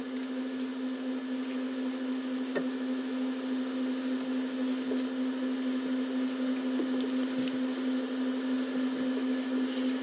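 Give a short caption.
Safari game-drive vehicle's engine running at low revs as the vehicle creeps forward.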